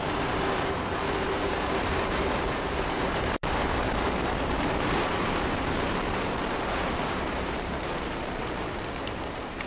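SpaceX Falcon 9 first stage climbing after liftoff: a steady, noisy rumble from its nine Merlin engines that slowly fades as the rocket climbs. The sound cuts out for a split second about three and a half seconds in.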